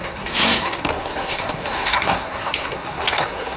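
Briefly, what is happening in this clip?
Close, wet chewing and lip-smacking as ice cream is eaten, heard as a string of irregular soft clicks and smacks.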